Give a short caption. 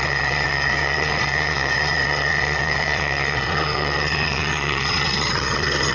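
Truck-mounted borewell drilling rig running steadily: a low engine drone with steady high-pitched whines over it.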